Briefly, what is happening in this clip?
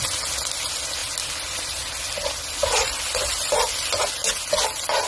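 Soy-and-vinegar sauce with a splash of red wine sizzling around pork in a hot nonstick wok.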